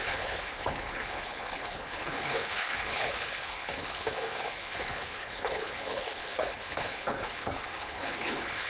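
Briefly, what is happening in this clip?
Tomato sauce with carrots and potatoes sizzling in a non-stick frying pan while a wooden spatula stirs it, with a few sharp clicks as the spatula scrapes and knocks against the pan.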